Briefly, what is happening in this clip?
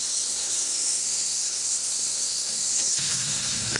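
Timber rattlesnake rattling.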